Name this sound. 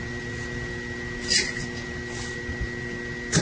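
wire strippers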